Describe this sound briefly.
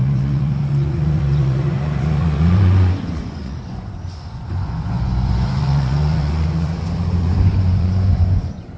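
Dump truck's diesel engine pulling away under load.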